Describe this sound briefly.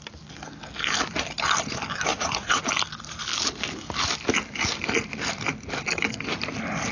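Close-miked eating.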